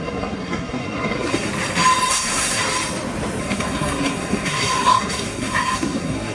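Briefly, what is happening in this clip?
Double-deck passenger train running slowly over curved track and points, its wheels squealing in repeated bursts above a steady rolling rumble, with some clatter over the rail joints.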